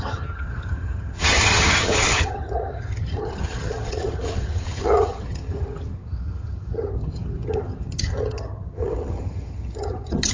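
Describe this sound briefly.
Aerosol can of coloured hair spray hissing in bursts.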